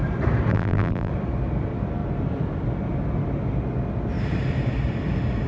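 Seoul Metro Line 1 resistance-controlled electric train pulling away from the platform, heard through the platform screen doors. A steady low rumble of motors and wheels, with higher-pitched running noise joining about three and a half seconds in as it picks up speed.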